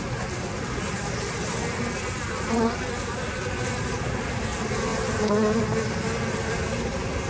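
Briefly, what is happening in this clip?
A swarm of honey bees buzzing close up as they are handled on a hive's landing board: a low, steady hum that swells several times.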